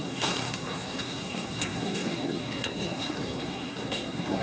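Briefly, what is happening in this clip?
Metal fork clinking against a plate a few times.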